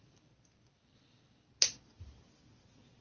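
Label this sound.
plastic model kit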